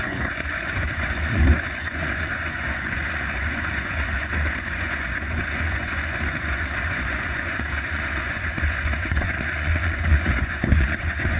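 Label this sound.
skis on snow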